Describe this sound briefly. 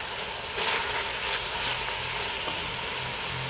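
Thin-sliced beef sizzling as it fries in a cast-iron Dutch oven, with a wooden spatula stirring and scraping through the strips a few times.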